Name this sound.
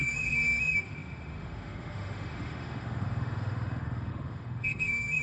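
whistle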